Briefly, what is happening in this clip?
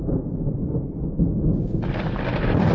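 Thunderstorm.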